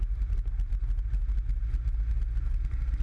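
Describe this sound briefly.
PGO 500i off-road buggy's engine running steadily as the buggy climbs a snowy dirt trail, a heavy low rumble heard from on board the buggy.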